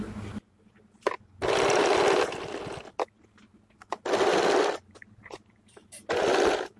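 Electric sewing machine stitching a zipper into a seam in four short runs of about a second each, with small clicks of handling between them.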